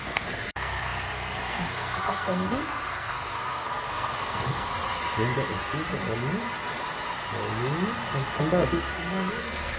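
Handheld electric hair dryer blowing steadily, drying a freshly bathed cat's wet fur. The sound drops out for an instant about half a second in, then the dryer carries on.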